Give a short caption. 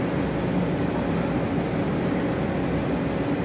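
Lifeboat's diesel engines running steadily at idle in the boathouse, a constant low hum with a few steady tones, as the boat waits on the slipway ready for launch.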